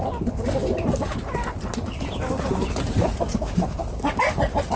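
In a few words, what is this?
chicken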